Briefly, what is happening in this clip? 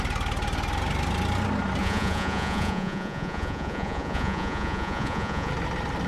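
Diesel tractor engine running steadily while the tractor is driven, heard from the driver's seat.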